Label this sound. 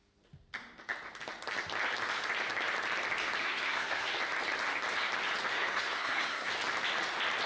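audience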